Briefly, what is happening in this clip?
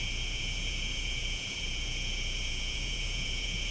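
Crickets trilling steadily in a continuous high-pitched chorus, with a faint low hum underneath.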